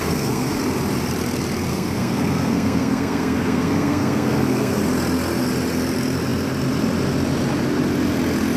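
Several small microstock race car engines running together as the cars circle a dirt oval, a steady loud drone with no break.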